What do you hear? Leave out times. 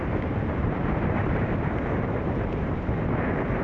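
Strong wind buffeting the microphone.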